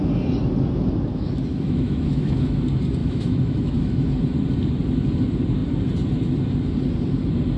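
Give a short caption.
Cabin noise inside a Boeing 737 airliner in flight: a steady, deep rush of engine and airflow noise that does not change.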